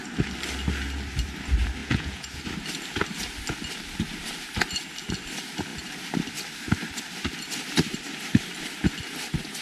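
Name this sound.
footsteps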